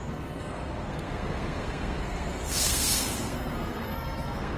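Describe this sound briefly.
Steady city street traffic noise.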